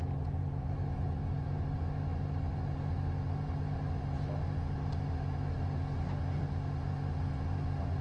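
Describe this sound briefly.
VAZ 2105 rally car's four-cylinder engine idling steadily while waiting at the stage start.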